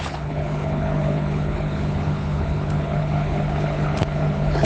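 Electric sewing machine running steadily with a constant motor hum as it stitches an invisible zip tape onto a blouse, with a single sharp click about four seconds in.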